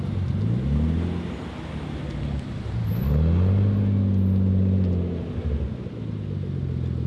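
Big-turbo Nissan Skyline R32 GT-R's straight-six idling as the car pulls away slowly, with a short rev about a second in and a longer rev from about three seconds that climbs, holds and drops back to idle.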